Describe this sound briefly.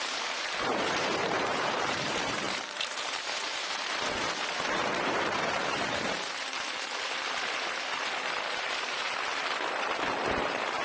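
Wind rushing over the onboard camera's microphone on a Volantex Ranger 2000 FPV plane in flight.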